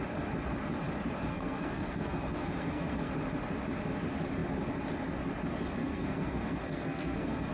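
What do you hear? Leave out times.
Running noise of a Taiwan Railways local commuter train, heard from inside the carriage: a steady rumble of wheels on rail with faint scattered clicks.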